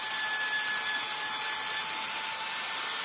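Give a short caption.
Dong Cheng DMR02-12 electric plunge router running at full speed and cutting notches into a softwood frame: a steady high whine over a hissing cut.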